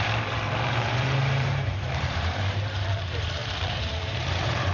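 Demolition derby cars' engines running, a steady low drone that swells slightly about a second in.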